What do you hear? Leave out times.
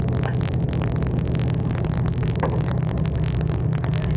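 Steady low drone of a fishing boat's engine running, with a few small clicks and knocks from handling gear on deck.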